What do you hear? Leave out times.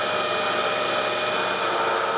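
Bridgeport milling machine spindle running steadily with a whine while a countersink cutter is fed down into a hole in a metal plate to cut a screw-head seat.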